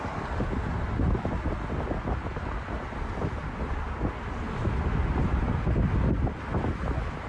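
Road noise inside a car moving at freeway speed: a steady low rumble with irregular buffeting thumps on the microphone.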